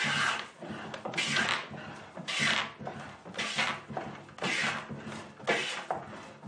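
Restored hand plane shaving a board: about eight hissing strokes, roughly one a second, each starting sharply and fading out. The freshly sharpened blade is set for a heavier, more aggressive cut.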